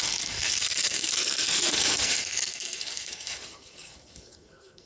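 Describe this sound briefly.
Clear plastic wrapping being crumpled and pulled off a laptop table.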